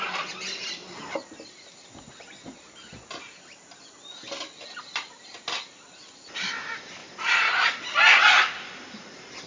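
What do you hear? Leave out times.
Several birds giving harsh, repeated squawking calls in quick clusters.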